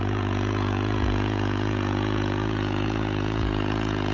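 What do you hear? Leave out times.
Modified tractor's diesel engine running hard at a steady, high speed, pouring black smoke, while the tractor is held reared up on its rear wheels.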